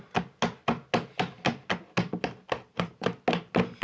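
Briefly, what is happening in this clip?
A hand beating puff puff yeast batter in a plastic bowl.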